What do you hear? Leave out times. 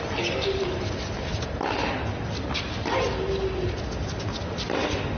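Tennis rally.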